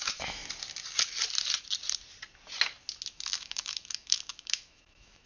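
Packaging wrapped around a webcam being crinkled and torn by hand: a dense run of crackles and rustles that thins out after about five seconds.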